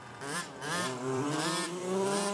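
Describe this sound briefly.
Small two-stroke gas engine of a 1/5-scale RC car revving up and dropping back over and over as it is driven hard.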